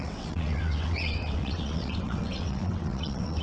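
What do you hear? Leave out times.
Small wetland birds calling, a scatter of short high chirps and a thin whistle, over a steady low hum in the background.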